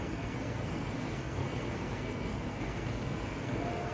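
Fairly heavy rain pouring steadily onto a wet concrete yard, a dense, even hiss with no let-up.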